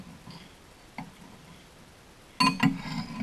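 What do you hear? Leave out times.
A metal spoon clinking against a ceramic cereal bowl: a few sharp, ringing clinks.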